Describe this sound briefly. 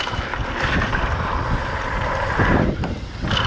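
Wind rushing over the microphone of a mountain bike descending a dry dirt trail at speed, with the tyres rolling on the packed dirt and occasional knocks and rattles from the bike.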